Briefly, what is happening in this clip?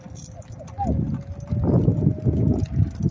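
A motor vehicle going by outdoors.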